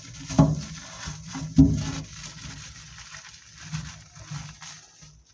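Damp cloth wiping and rubbing the inside of a microwave oven's cavity, with two knocks against the oven about a second and one and a half seconds in.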